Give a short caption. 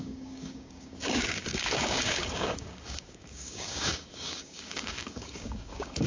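Water sloshing and splashing as a hooked northern pike is fought and reeled in beside a kayak.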